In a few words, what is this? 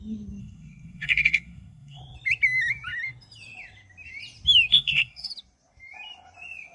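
magpie-robin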